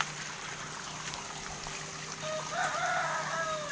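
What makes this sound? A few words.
rooster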